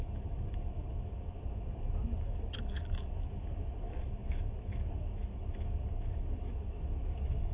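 Passenger train running at speed: a steady low rumble of the carriage in motion, with a short cluster of sharp clicks about two and a half seconds in.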